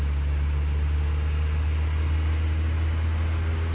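Steady, loud low rumble of a car driving, heard from inside the cabin: engine and tyre noise.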